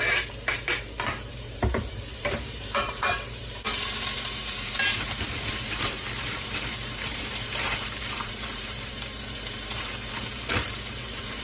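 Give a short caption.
Chopped red onion and garlic sizzling in hot oil in a stainless steel pan, with a wooden spatula scraping and tapping against the pan as they are pushed off the board and stirred.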